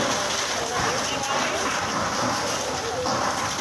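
Steady rushing hiss of a fire hose spraying water onto a burning house, with the fire's own noise mixed in and faint voices underneath.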